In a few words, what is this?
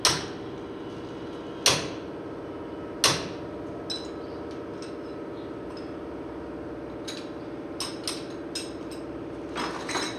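hammer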